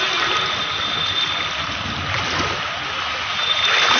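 Floodwater sloshing and splashing around people wading through a waterlogged street, a steady watery noise that grows a little louder near the end.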